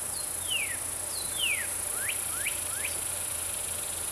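A bird whistles a short series of slurred notes: two falling notes in the first two seconds, then three quick rising notes. Under them runs a steady, high-pitched insect chorus.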